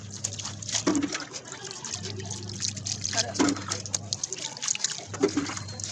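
Water poured from a jug, splashing and trickling over a wet cat and onto a concrete floor during its bath. Three short vocal sounds stand out, about a second in, near the middle and near the end.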